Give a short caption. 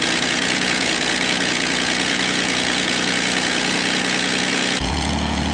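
Allison V-1710 V-12 aircraft engine of a vintage unlimited hydroplane running on its trailer.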